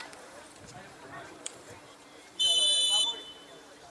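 Referee's whistle: one short, shrill, steady blast of about two-thirds of a second, about two and a half seconds in. It is the signal that the penalty kick may be taken. Faint spectator chatter runs around it.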